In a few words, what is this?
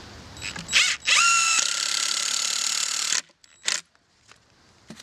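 cordless drill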